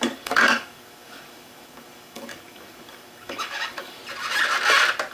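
Small clicks and a sharp clack about half a second in as a screw is handled and set against the case's mounting holes, then, from about three and a half seconds in, a rasping that grows louder as a Phillips screwdriver drives the screw into the threads of the aluminum radiator.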